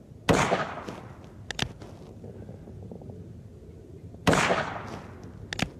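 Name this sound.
revolver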